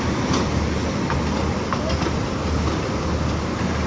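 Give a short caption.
Matheran narrow-gauge toy train's passenger coaches rolling past close by, with a steady low rumble and sharp wheel clicks over the rail joints.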